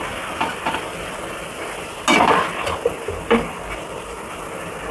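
A spatula stirring fried lauki koftas through thick curry gravy in a nonstick pan, with a few light scrapes and knocks against the pan; the loudest comes a little over two seconds in.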